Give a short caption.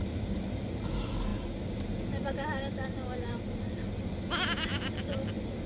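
Steady low rumble of a car's engine and road noise heard inside the cabin, with people talking over it now and then.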